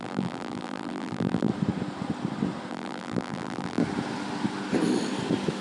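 Vintage Dominion box fan running on low speed: a steady motor hum under the rush of air from the blades, with scattered light knocks and clicks.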